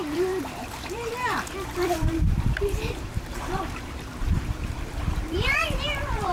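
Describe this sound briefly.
A child swimming and kicking in a pool, making splashing water sounds.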